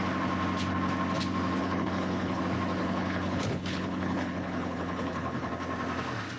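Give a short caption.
A steady engine hum.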